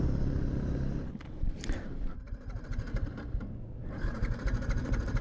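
Yamaha MT-15 single-cylinder engine running steadily, then cutting out about a second in as the fuel tank runs dry. Near the end the electric starter whirs as it cranks without the engine catching.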